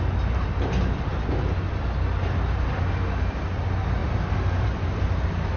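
Canadian Pacific Holiday Train boxcars rolling past on the rails: a steady rumble of wheels and cars, with a few faint clicks about half a second in.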